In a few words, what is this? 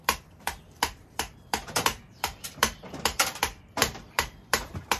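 hand tool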